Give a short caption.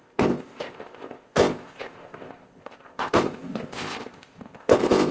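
Triplex Anarchy consumer fireworks battery (cake) firing a string of shots.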